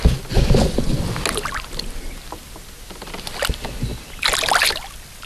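Largemouth bass being released over the side of a plastic sit-on-top kayak: a few sudden knocks on the hull and water splashes, the loudest about half a second in and another pair around four and a half seconds in.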